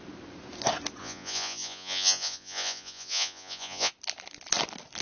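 Foil Pokémon X&Y Furious Fists booster pack being torn open and crinkled by hand: a dense run of sharp crackles starting about a second in.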